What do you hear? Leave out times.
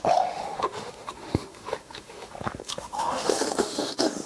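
Close-miked biting and chewing of juicy red watermelon flesh from a yellow-rinded half-moon watermelon: wet crunches, smacks and mouth clicks.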